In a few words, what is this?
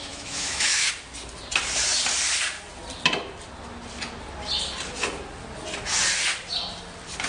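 rustling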